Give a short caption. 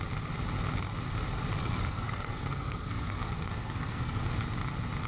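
Vintage airplane's piston engine running steadily as the plane taxis on the ground: a loud, even rumble with no change in pitch.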